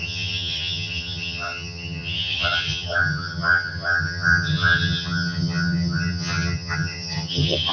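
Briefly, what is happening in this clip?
Evening pond-side ambience: a steady high drone of insects.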